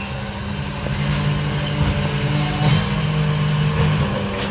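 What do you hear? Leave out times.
Side-loader garbage truck at work: its engine and hydraulics run steadily under several sharp knocks and bangs as bins are handled.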